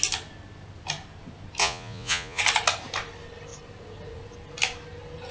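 Computer keyboard typing: scattered keystrokes, single and in short quick runs, at irregular intervals as a document is edited.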